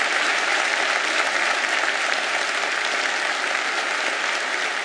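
Audience applauding, a steady dense clapping that fades a little near the end.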